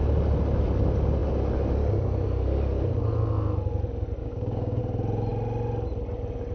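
Motorcycle engine running while riding. The engine note drops about two and a half seconds in as the bike slows, then it runs at low speed with an even pulse.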